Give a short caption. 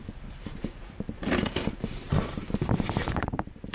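Small cardboard boxes being handled and their tape slit open with a knife: irregular scrapes, taps and crinkling.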